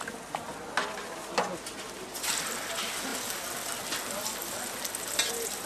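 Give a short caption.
Beef yukjeon, egg-battered slices of beef, sizzling as they fry, with scattered clicks and scrapes of a cooking utensil.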